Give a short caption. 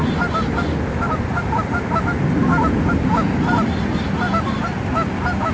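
Geese honking: many short calls overlapping and repeating, over a steady low rumble.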